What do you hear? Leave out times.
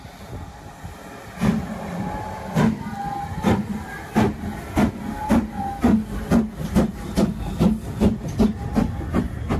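GWR Castle-class four-cylinder steam locomotive 5043 Earl of Mount Edgcumbe pulling away with its train.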